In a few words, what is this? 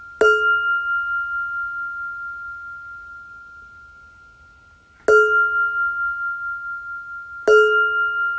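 bell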